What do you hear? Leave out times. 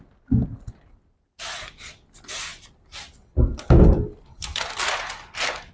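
Trigger spray bottle squirting water in a run of short hisses onto window film and glass, with the plastic film crinkling as its backing is peeled away.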